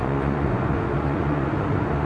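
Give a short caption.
Steady drone of an airliner in flight, heard inside the passenger cabin: engine and airflow noise at cruise.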